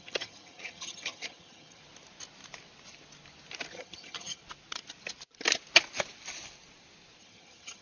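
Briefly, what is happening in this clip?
A thin pick poking and scraping through wet gravel and mud, with small sharp clicks as it knocks against pebbles and crystals.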